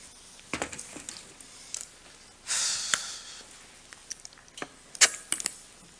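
Handling noise from a handheld microphone being picked up and carried: scattered clicks and knocks, with a short rustle about halfway through and the sharpest click near the end.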